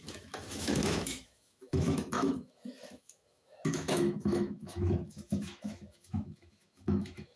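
Whining, whimpering vocal sounds in short wavering bursts, with a louder rustling noise about half a second in.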